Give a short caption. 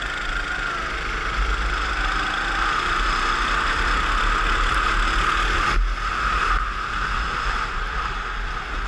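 Go-kart engine running hard on track, its pitch rising and falling as the kart accelerates and slows through the corners, with heavy wind buffeting on the onboard microphone.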